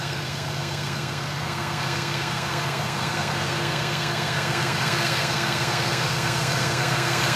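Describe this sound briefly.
EMD diesel locomotives working hard under load, pulling a coal train up a mountain grade.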